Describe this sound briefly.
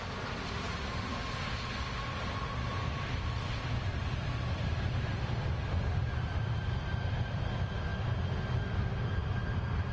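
Boeing 767-300's General Electric turbofan engines running hard in reverse thrust during the landing rollout: a loud, steady jet rush with thin high whines that drift in pitch.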